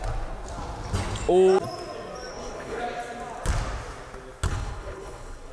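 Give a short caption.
Basketball bouncing on a wooden gym floor during play, with players' voices in a large, echoing hall.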